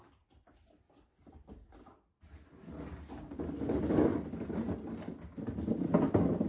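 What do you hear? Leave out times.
A box of hollow plastic ball-pit balls tipped out onto a carpeted floor: the balls rattle and shift in the cardboard box.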